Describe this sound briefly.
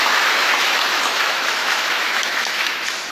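A congregation applauding.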